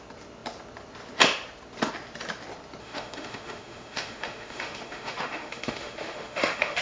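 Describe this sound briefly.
Small cardboard product box being handled and opened: scattered taps and clicks.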